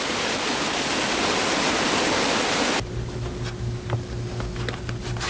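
Waterfall: an even rush of falling water. About two and a half seconds in it cuts off to a quiet background with a low hum and soft rustles and clicks of cloth being handled.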